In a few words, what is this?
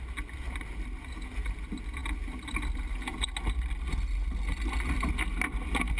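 sailboat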